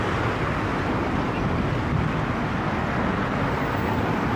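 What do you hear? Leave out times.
Steady rush of water flowing along a concrete channel.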